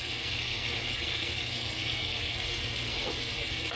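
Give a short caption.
Sliced sausage sizzling steadily in a cast-iron skillet, with a few light knocks and clatters from kitchen work.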